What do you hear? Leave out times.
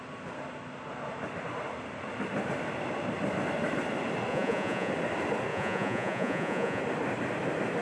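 KRL Commuter Line electric multiple unit passing along the track.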